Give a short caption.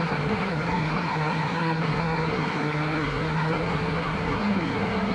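A small drone's electric motors and propellers whining steadily in flight, heard up close from its onboard camera.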